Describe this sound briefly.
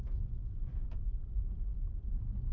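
Four-wheel-drive vehicle driving over rough ground: a steady low rumble of engine and tyres, with scattered knocks and rattles.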